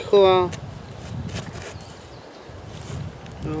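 The small saw blade of a Mikov Fixir folding knife sawing through a thin stick in faint, short rasping strokes, the cut all but through by the end.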